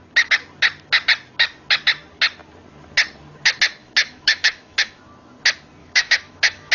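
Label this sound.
cockatiel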